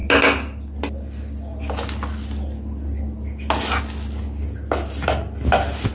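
Kitchen utensils clinking and knocking against a bowl, several separate strikes with some scraping, while the potato tikki mixture is mixed with cornflour. A steady low hum runs underneath.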